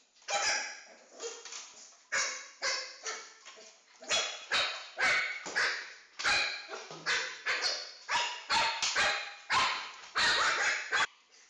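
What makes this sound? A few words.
dog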